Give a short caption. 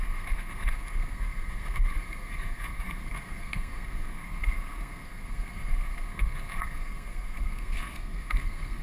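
Mountain bike rolling fast over packed dirt singletrack: steady tyre and riding noise broken by small rattles and a few sharp clacks.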